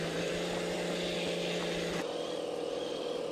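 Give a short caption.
Electric motor and gear train of a radio-controlled scale crawler truck whining steadily under throttle. The pitch shifts a few times.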